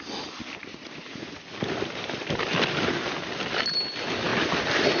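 Rustling and crinkling of nylon fabric and stuffed gear bags being handled and shifted, with a light metallic clink and short ring about three and a half seconds in.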